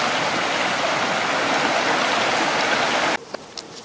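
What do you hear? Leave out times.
Muddy flash-flood water in a Mediterranean stream (ribeira) running full and fast.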